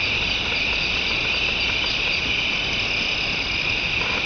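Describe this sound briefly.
Steady night-time chorus of crickets and other insects: a continuous trill with a higher, finely pulsing trill above it.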